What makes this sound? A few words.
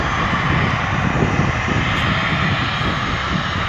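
jet engine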